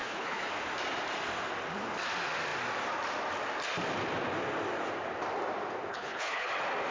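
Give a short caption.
Ice hockey being played on a rink: a steady hiss of skates on the ice, with a few sharp knocks from sticks, puck or boards.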